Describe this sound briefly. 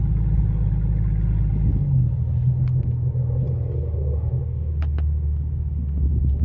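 Jeep engine running at low crawling speed off-road, its low drone rising and falling.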